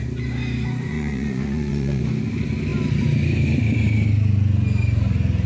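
A motor vehicle's engine running steadily, growing louder about halfway through.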